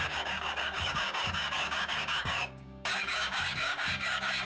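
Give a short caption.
A 60-grit white rubbing stone is rasped quickly back and forth along the cut edge of a tile, grinding off bumps and beveling the edge.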